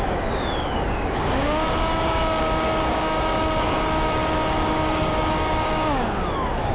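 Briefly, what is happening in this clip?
Brushless electric motor (Emax RS2205) of a flying wing, heard from the onboard camera over wind rush.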